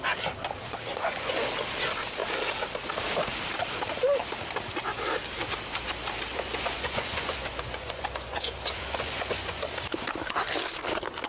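Crackling and smacking from cooked shrimp being peeled and chewed close to the microphone, many sharp clicks over a steady high hiss.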